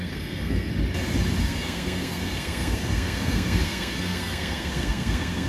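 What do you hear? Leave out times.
A train running at the station.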